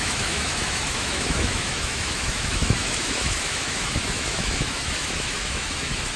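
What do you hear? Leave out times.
Heavy rain pouring and strong gusting wind of a downburst thunderstorm, with uneven low surges throughout.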